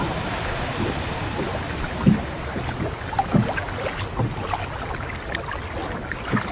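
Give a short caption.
Sea water rushing and splashing along the side of a small fishing boat.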